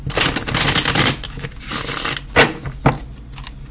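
A deck of tarot cards being shuffled by hand, the cards rustling against each other in two long stretches, then two sharp clicks about two and a half and three seconds in.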